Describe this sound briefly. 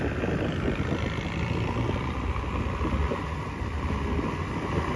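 4x4 vehicle engine running steadily, with heavy wind buffeting the microphone.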